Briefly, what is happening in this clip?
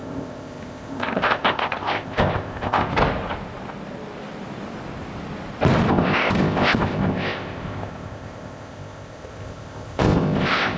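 Fireworks display.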